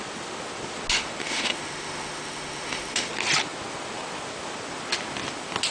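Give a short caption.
Trading cards being handled: scattered single sharp flicks and snaps of card stock as cards are shuffled one behind another.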